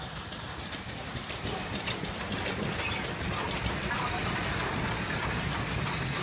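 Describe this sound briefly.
A receding train rolls away quietly.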